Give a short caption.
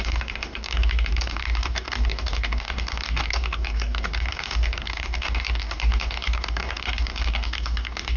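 Steady, fast typing on a GMMK Pro mechanical keyboard fitted with NovelKeys Silk Milkshake linear switches and Cherry profile PBT keycaps: a dense, unbroken run of key clicks.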